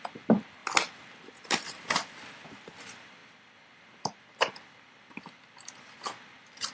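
Foil wrappers of 2017 Elite football card packs crinkling and rustling as a handful of packs is handled and set down, with irregular crackles and light taps.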